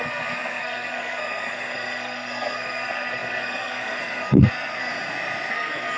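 Embossing heat gun blowing steadily, a hiss with a faint motor whine, melting embossing powder from under the paper. A single dull thump about four and a half seconds in.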